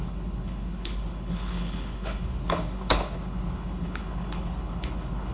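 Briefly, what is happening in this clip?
Light, irregular clicks and taps of a small screwdriver and tiny screws against a laptop's plastic bottom case as its bottom-panel screws are undone and set down.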